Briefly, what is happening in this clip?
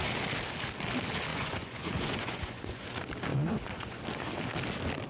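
Handling noise from a phone rubbing against clothing.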